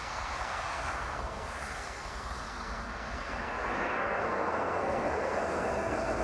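Airbus A330 twin-jet climbing out at takeoff thrust, its jet engines making a steady roar that grows louder about three and a half seconds in as it passes overhead, with a thin high engine whine on top.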